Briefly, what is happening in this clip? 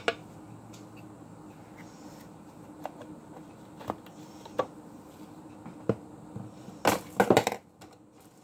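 Scattered light clicks, clinks and knocks of kitchen containers and a measuring spoon being handled and set down on a counter while baking soda is measured out.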